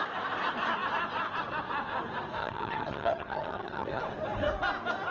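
A club audience laughing together at a punchline: many voices chuckling and laughing at once, a steady wave of laughter with no break.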